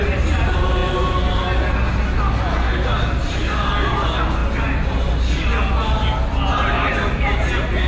Qingdao E. Rd., Taipei City - Protest
Walking through the site in protest, People and students occupied the Legislature
Binaural recordings